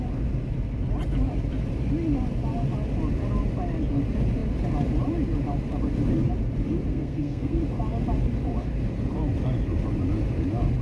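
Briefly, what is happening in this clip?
Steady road and engine noise inside a moving car's cabin, with a muffled voice running underneath.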